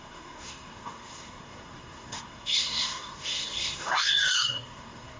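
Rose-ringed parakeet (Indian ringneck) giving one loud screech about three and a half seconds in, sweeping sharply up in pitch and falling back, after a few soft scratchy sounds.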